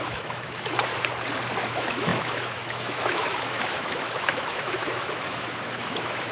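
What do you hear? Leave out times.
Small waves lapping and splashing at the edge of a lake: a steady, uneven wash of water with occasional small slaps.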